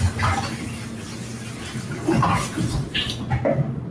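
Kitchen tap running as a blender jar is rinsed in the sink, with a few faint knocks of the jar; the water stops about three seconds in.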